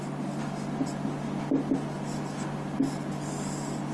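Marker pen writing on a whiteboard: soft scratching strokes, with three short louder strokes, two close together about one and a half seconds in and one about three seconds in. A steady low hum runs underneath.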